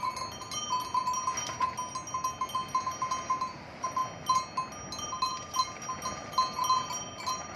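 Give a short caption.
Livestock bells on a flock of sheep jingling and clanking, several bells at a few steady pitches ringing irregularly throughout.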